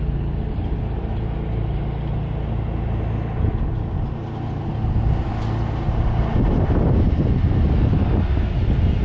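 A steady low engine hum, with a louder, uneven low rumble coming in about six seconds in.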